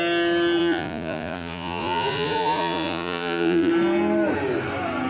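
Calves mooing: one long call at the start, then several overlapping calls from about two seconds in.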